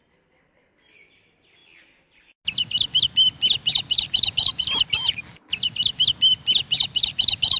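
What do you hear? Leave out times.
Birds chirping.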